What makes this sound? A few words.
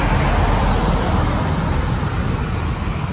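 background noise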